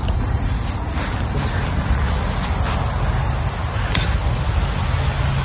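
A 54° wedge striking a golf ball once, a single sharp click about three and a half seconds in. Steady high-pitched insect chirring, like crickets, runs under it.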